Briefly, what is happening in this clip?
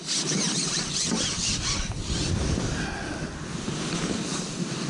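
Match-fishing pole being shipped out, its sections scraping and rubbing as they slide through the angler's hands and over his kit, with rustling and a few sharp knocks.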